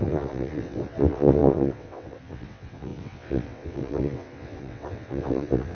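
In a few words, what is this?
wind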